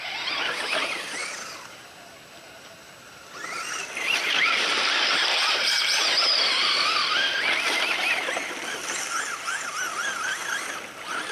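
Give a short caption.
Radio-controlled Ford F-150 Raptor model truck driving over loose gravel and sand. Its motor whines, rising and falling in pitch with the throttle, over the grit of its tyres. It comes in three runs.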